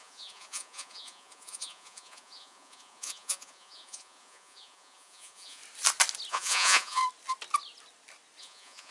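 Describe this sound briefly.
Handling noise at a motorcycle's handlebar end: light clicks and scraping as a screwdriver turns out the bar-end screw.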